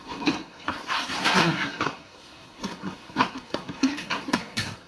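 Clear plastic lid and motor unit of a Silvercrest SECM 12 B4 ice cream maker being handled and turned on its frozen bowl: a run of light, irregular plastic clicks, knocks and scrapes as the lid is seated on its pins.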